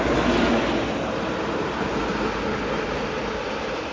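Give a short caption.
TEP70BS diesel passenger locomotive with its V16 diesel engine passing close, running light.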